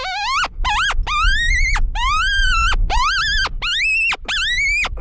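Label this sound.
predator call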